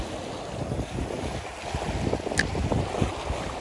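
Wind buffeting the microphone over the sea washing against shoreline rocks, with one short sharp click about two and a half seconds in.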